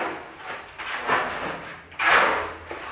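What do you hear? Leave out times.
Steel shovel scraping and scooping through a pile of wet concrete mix on the floor, hand-mixing the concrete.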